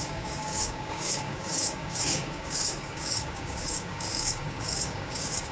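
Straight razor scraping through lathered beard stubble on the cheek in short, faint strokes, about two a second.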